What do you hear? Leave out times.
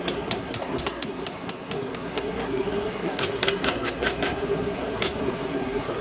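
Hammerstone striking the edge of a stone biface as it is knapped.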